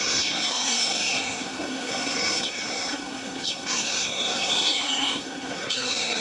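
Eurasian otters calling: a string of shrill, high-pitched squealing calls, each opening with a sharp downward sweep and then held for a second or more, several voices overlapping.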